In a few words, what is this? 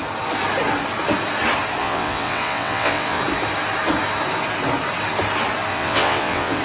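vacuum cleaner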